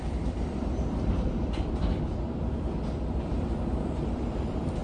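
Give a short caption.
Electric commuter train starting away from a station, heard from just behind the driver's cab.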